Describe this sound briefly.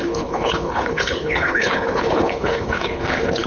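Close-miked eating sounds of a man eating rice and fish curry by hand: chewing, with sharp wet mouth smacks and clicks at an irregular pace, and his fingers squishing rice on the plate. A faint steady hum runs underneath.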